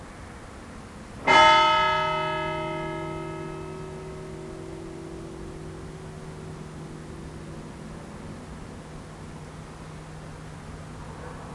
Soundscapes > Urban
2025 09 09 14h30 Quemigny T junction - Church bells mic at bench facing away to the SW
Subject : Recording the bells in Quemigny 21220 from the bench under the big tree on the T junction with a Zoom H2n in MS150° mode facing SW (away from the church.) Date YMD : 2025 September 09 at 14h30 Location : Quemigny 21220 Bourgogne-Franche-Comte Côte-d'Or France GPS = 47,229516 4,864703 Hardware : Zoom H2n on a magic arm, with folded socks on used as a windcover. Weather : Mostly cloudy with pockets of light, a bit of wind. Processing : Trimmed and normalised in Audacity. Notes : The bells ring on the hour, and half hour. Leaving the marker on the church as the bench/tree is a bit convoluted with other recordings and given it's a rec of the church bell sounds appropriate.
2025, 21220, bell, Bourgogne, church, France, FR-AV2, H2n, MS, MS150, Quemigny, ringing, rural, single-hit, Tascam, village, Zoom